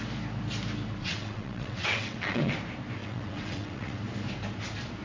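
Light knocks and a short rattle about two seconds in, from things being handled off to one side, over a steady low hum.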